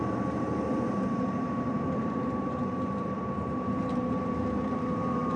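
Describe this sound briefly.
Inside a 2010 MCI D4500CL coach cruising at highway speed: its Cummins ISM diesel engine running steadily under road and tyre noise, with a steady high whine throughout.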